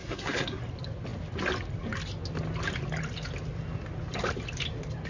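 Water splashing and dripping as wet cucumbers are lifted out of a basin of rinse water into a plastic colander, water running off them back into the basin in irregular splashes and drips.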